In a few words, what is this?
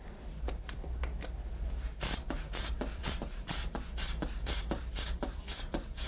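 blood pressure cuff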